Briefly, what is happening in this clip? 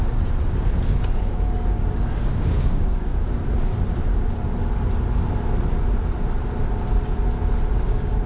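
Irizar ie tram battery-electric bus riding at speed, heard from inside the cabin: a steady low road rumble with a constant electric drive hum, and occasional light rattles.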